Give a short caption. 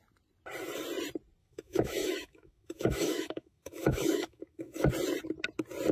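Cleaver cutting tomatoes and a red bell pepper on a wooden cutting board.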